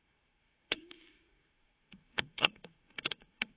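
A single rifle shot about half a second in, sharp and loud with a short ring after it, then a run of about eight quick clicks and knocks over the next two seconds.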